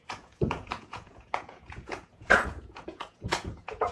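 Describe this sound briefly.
A cat clawing a cardboard scratcher.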